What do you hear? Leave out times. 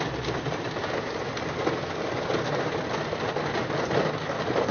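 Heavy rain drumming steadily on a car's roof and windshield, heard from inside the cabin as a dense patter of drops.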